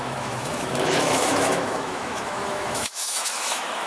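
Road traffic: motor vehicles running in the street, with a low steady engine hum and a swell of traffic noise about a second in. Just after three seconds comes a short burst of handling clicks and rustle on the camera's microphone.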